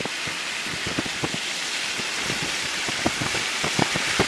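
Wind buffeting the microphone in a snowstorm: a steady hiss broken by frequent irregular low thumps.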